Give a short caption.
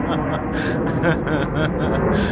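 Airplane flying overhead: a steady low rumble that runs through the whole stretch, with faint voices under it.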